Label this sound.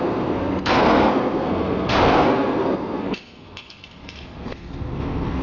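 gunshot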